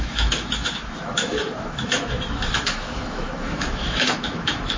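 Irregular small clicks and ticks of a bicycle brake cable being fitted back into a plastic handlebar brake lever.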